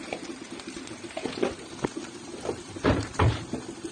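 Hot oil frying spices and turmeric in an aluminium kadai, with a low steady sizzle and scattered sharp crackles. A louder pair of knocks comes a little after three seconds in.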